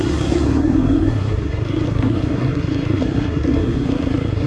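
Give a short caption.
Crossfire HJ250 dirt bike's engine running at a low, steady pace, its note wavering a little with the throttle, while the bike clatters over loose rocks.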